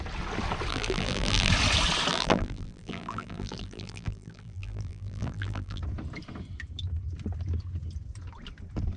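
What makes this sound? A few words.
cast net water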